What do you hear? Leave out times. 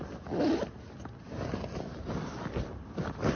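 Zipper of a nylon waterproof sleeping bag cover being drawn in several short pulls, with the fabric rustling and scraping as it is pulled over the sleeping bag.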